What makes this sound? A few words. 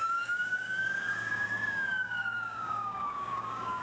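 siren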